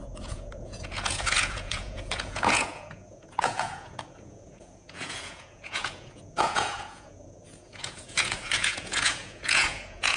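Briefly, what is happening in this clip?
Small plastic cases snapping open and shut with sharp clicks, and star sequins and glitter being shaken out of them in short rattling, hissing pours onto slime in glass trays.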